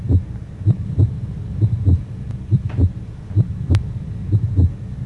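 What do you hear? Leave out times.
A telephone rings briefly.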